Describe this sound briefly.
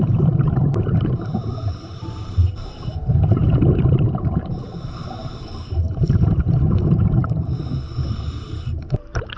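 Scuba diver breathing through a regulator underwater, heard from a mask-mounted camera: a hissing inhale alternates with the low rumble of exhaled bubbles, about three breaths in a steady rhythm.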